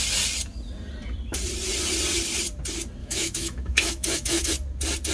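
Aerosol can of spray grease spraying: a hiss lasting under a second, a longer spray of about a second, then a quick run of short squirts.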